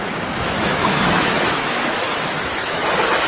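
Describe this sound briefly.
Small waves washing up and drawing back over a sandy shore, the surf swelling and easing in a steady hiss.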